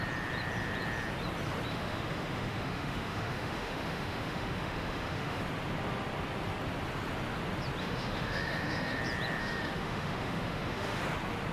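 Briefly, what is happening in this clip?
Steady rushing of a waterfall, with birds calling over it.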